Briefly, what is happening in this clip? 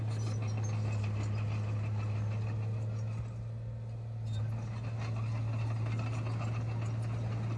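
Heavy diesel engine of earthmoving machinery running steadily, a deep constant drone with a few brief dips in level.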